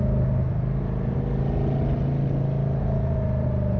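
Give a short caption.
A motor vehicle's engine running, its pitch slowly rising and falling as the revs change, with a few brief hisses.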